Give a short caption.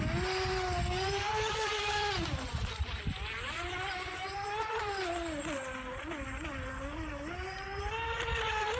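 Brushless electric motor of an Atomik Barbwire RC racing boat whining as the boat runs at speed, its pitch rising and falling several times as it speeds up and eases off.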